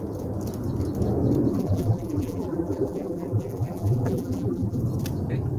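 Wind buffeting the microphone outdoors: a steady low rumble with faint crackles.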